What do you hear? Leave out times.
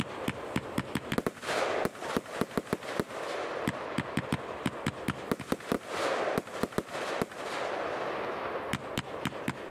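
Kimbolton Fireworks 'Sovereign' compound firework cake firing.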